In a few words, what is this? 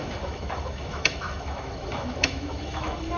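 ticking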